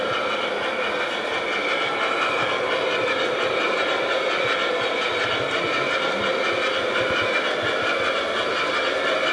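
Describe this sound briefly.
Gauge 2 model trains running on the layout: a steady whirr of their electric motors and wheels rolling on the track.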